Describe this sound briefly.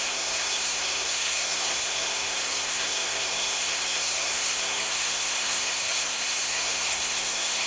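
Transall C-160's turboprop engines and propellers running steadily, heard inside the cockpit: a loud, even drone with a high whine.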